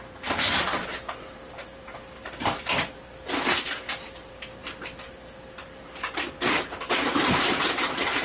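A small tap turned by hand in a T-handle tap wrench, cutting a 3-48 thread in brass: irregular bursts of scraping and rasping with a few light clicks as the wrench is worked.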